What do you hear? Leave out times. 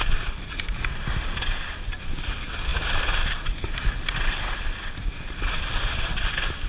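Skis scraping and carving over soft spring snow through a steady run of turns.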